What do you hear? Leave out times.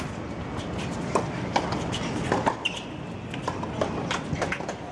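Tennis balls struck by rackets and bouncing on a hard court during a rally, a string of sharp pops at irregular spacing over a steady outdoor background.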